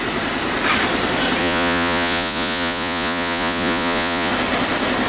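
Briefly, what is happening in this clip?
Stick (arc) welding on steel plate.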